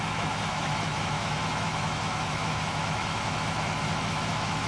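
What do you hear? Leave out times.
Car engine idling through a Dynomax muffler, a steady low exhaust note.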